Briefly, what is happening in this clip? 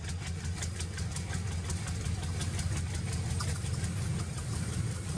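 Diesel locomotive of an express passenger train approaching and passing close by.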